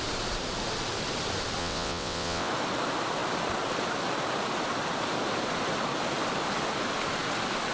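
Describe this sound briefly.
Steady, loud rush of a cascading waterfall.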